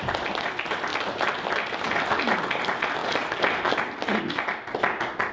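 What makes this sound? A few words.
applause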